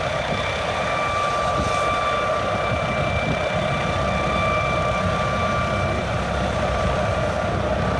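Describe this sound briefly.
Air ambulance helicopter running on the ground.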